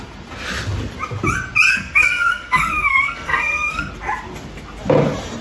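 Three-week-old American Bully puppy whining: a run of short, high-pitched cries that rise and fall, lasting about three seconds.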